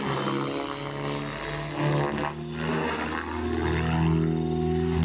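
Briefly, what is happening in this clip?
Electric motor and main rotor of a T-Rex 600E radio-controlled helicopter whining and whirring in flight, the pitch rising and falling continually as it flies aerobatic manoeuvres.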